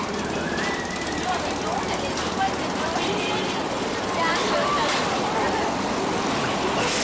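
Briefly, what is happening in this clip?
Busy street noise: vehicle engines running amid many voices talking.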